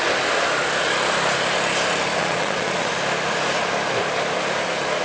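Diesel engines of heavy trucks, a loaded dump truck in front, rounding a bend at low speed: a steady engine drone with road noise.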